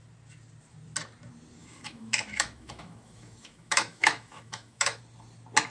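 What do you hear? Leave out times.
Irregular metallic clicks and taps of hand tools and small metal parts being handled while a window-lift motor and its plate are bolted onto a mini mill's lead-screw end, over a faint steady hum.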